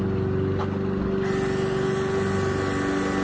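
Small built-in compressor of a cordless airbrush sprayer humming steadily. About halfway through, a hiss of air joins it.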